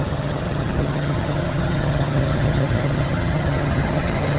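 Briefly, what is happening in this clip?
Panama Canal electric towing locomotive (mule) climbing the steep rail incline between lock levels.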